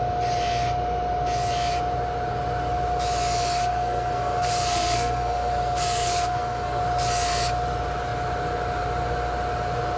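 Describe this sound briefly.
Bench polishing motor running with a steady whine and low hum, with short repeated hisses as the gold coin bezel is pressed against the spinning buffing wheel.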